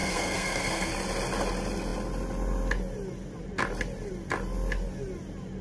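Electric coffee grinder running as it grinds beans fine into a stainless steel dosing cup, its noise dying away about two seconds in. About five sharp taps follow, knocking the last grounds out of the chute.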